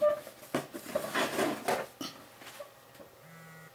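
Handling noise from a smartphone held in the hand: a few knocks and clicks with rustling in the first two seconds. Near the end comes a short low buzz of about half a second, as the Moto G4 vibrates on finishing shutting down.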